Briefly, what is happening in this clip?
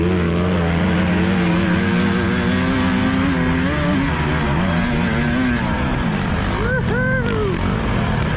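2017 KTM 250 EXC two-stroke dirt bike engine running hard under load on a dirt and sand race track.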